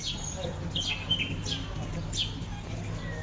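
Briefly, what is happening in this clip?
Small birds chirping repeatedly.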